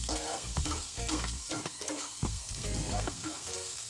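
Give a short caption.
Diced garlic, ginger and onion sizzling as they sauté in a frying pan, stirred with a slotted spatula that scrapes and clicks against the pan many times over.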